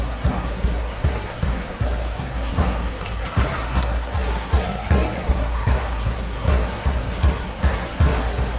stere-atmo-schoeps-m-s-forest-drums
distant drums in Forrest